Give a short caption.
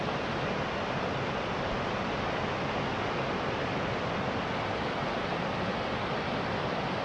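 Rushing water of a mountain stream's cascades and waterfalls, running high after two days of rain.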